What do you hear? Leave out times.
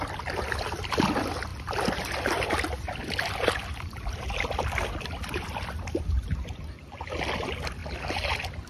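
Shallow muddy water sloshing and splashing irregularly as feet and hands wade and grab through it, over a steady low rumble.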